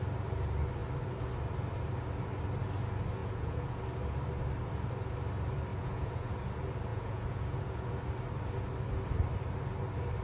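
Deli Arte Nuevo watercolour pencil shading back and forth on paper: a soft, steady scratching over a low background rumble.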